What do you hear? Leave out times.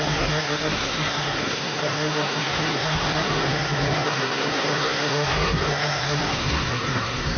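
Multirotor drone's electric motors and propellers running, heard from a camera mounted under the frame: a steady whir with a thin high whine.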